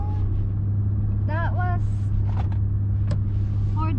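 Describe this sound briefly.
Steady low drone of a car in motion, engine and road noise, heard from inside the cabin, with a woman's voice over it.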